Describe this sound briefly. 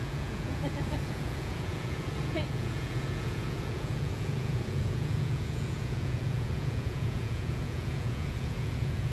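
Steady low rumble of street traffic, with background voices.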